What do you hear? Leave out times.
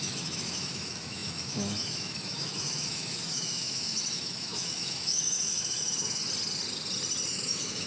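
Insects trilling in a steady, high-pitched chorus.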